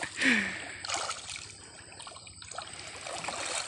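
Shallow river water sloshing and trickling around a person wading and reaching into it by hand. It is louder in the first second, then fainter.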